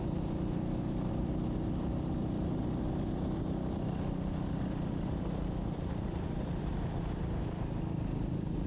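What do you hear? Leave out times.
Motorcycle engine running under way on a ride.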